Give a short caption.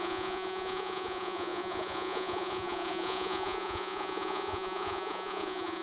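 Walkera F210 racing quadcopter's motors and propellers whining. Several close tones rise and fall together as the throttle changes.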